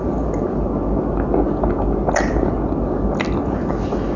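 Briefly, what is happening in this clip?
A man chewing and biting food, with lip smacks and scattered sharp mouth clicks.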